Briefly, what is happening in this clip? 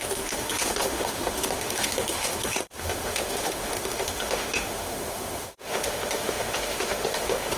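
Wire whisk beating pancake batter in a glass mixing bowl.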